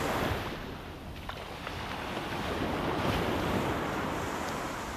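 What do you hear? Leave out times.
Ocean surf breaking on the beach, the rush of the waves swelling and falling away several times, with wind buffeting the microphone.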